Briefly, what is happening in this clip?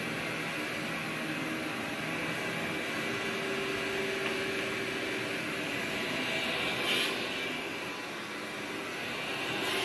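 Workhorse upright vacuum cleaner running steadily while being pushed over carpet, a constant motor hum with airflow hiss.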